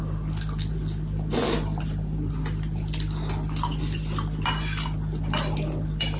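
Metal forks and spoons clinking and scraping on ceramic plates and bowls as people eat, in a few separate sharp clicks. A brief louder rushing sound comes about one and a half seconds in, over a steady low hum.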